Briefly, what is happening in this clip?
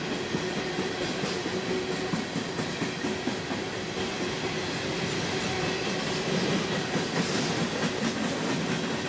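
Empty coal hopper cars of a freight train rolling past, a steady loud rumble and rattle with clickety-clack of wheels over the rail joints.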